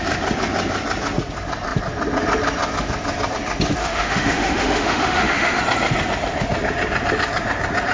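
A diesel-hauled passenger train running, heard from an open coach doorway: a steady rumble and rush with sharp wheel clicks over rail joints. A WDM3 ALCO diesel locomotive is pulling at the head of the train.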